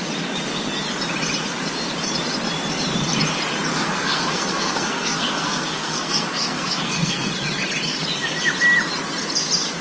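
Riverside ambience: a steady background hiss with small birds chirping and singing throughout, the calls coming thicker near the end.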